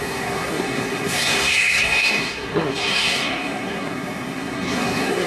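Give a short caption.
Woodworking shop sounds.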